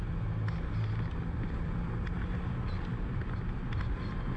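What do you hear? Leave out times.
Jet ski engine running at speed, with water spray and wind rushing over the microphone.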